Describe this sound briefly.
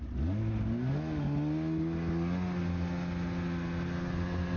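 Snowmobile engines.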